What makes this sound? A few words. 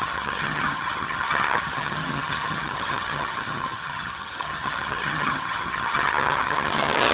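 water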